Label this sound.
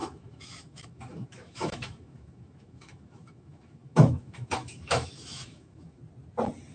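handling noise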